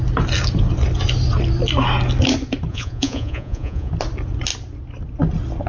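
Close-up eating sounds: chewing and lip smacks, with wet squelches of a hand mixing rice and chicken curry on a steel plate and many short sharp clicks. A faint steady hum runs underneath.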